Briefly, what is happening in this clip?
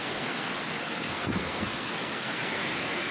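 Steady, loud rush of the monsoon-swollen Madhe Ghat waterfall and its stream in spate.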